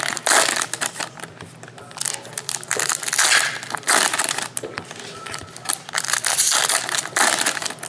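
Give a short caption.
Foil wrappers of 2012 Panini Prizm football card packs crinkling and crumpling in irregular bursts as the packs are opened by hand.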